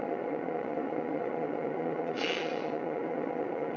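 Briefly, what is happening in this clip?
Lionel Legacy Union Pacific E9 model diesel locomotive's onboard sound system playing a steady diesel engine idle.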